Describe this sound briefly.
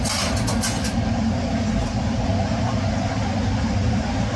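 Steady low hum of a kitchen exhaust fan running over the stove.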